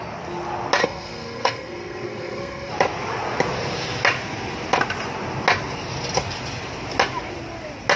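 A meat cleaver knocking on a wooden chopping board in irregular, sharp chops, about one a second, with two quicker strokes near the end.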